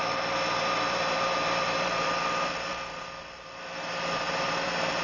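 CNC metal lathe running steadily with a whine of several steady tones as a turret-held drill bores into a spinning brass dowel. The sound drops away briefly about halfway through, then comes back.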